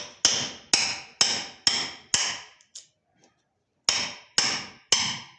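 Hammer striking a chisel, chopping out a hinge recess in the wooden door edge: sharp ringing blows about two a second, six in a row, a pause of about a second, then four more.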